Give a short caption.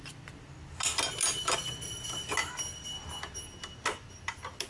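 Metal tools and CVT parts of a Honda Vario 110 clinking and knocking as the rear clutch and driven pulley are worked loose with a holder bar and wrench: scattered clicks and clanks.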